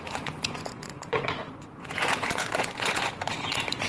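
Clear plastic bag of sunflower seeds and mixed bird seed crinkling as it is handled and cut open with scissors, with many sharp irregular clicks and crackles.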